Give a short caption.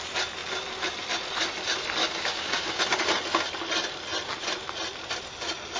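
Scratch-built radio-controlled model car's small electric motor and gear train running with a gritty, rasping grind over a steady hum.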